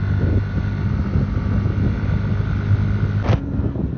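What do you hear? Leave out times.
Motorcycle engine running as the bike is ridden.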